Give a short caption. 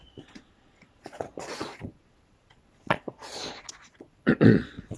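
Pages of a picture book being opened, flipped and handled: a string of short, irregular paper rustles and flaps, with a few soft breathy mouth sounds in between.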